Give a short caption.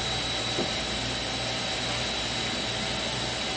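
Steady machine-shop hum with an even hiss and a thin high whine, from running shop machinery.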